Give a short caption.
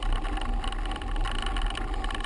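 Mountain bike ridden over a bumpy dirt and grass trail: continuous rattling of the bike with frequent sharp knocks as it jolts over the ground.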